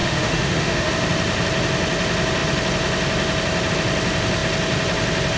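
Car engine idling steadily with a steady whine alongside, running so the alternator can be checked in a loaded charging test.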